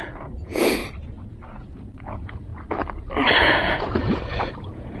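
A large hooked jack splashing and thrashing at the water's surface, a short splash about half a second in and a longer, louder one around the middle.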